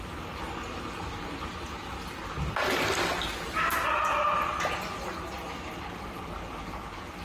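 Large fish splashing at the water surface of a shallow tank as they strike at chunks of chicken: one sudden loud splash about two and a half seconds in, then more sloshing a second later. Steady running water throughout.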